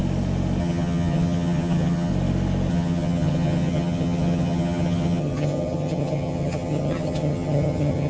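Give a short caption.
Kubota compact tractor's diesel engine running steadily as the tractor drives with a loader load of brush.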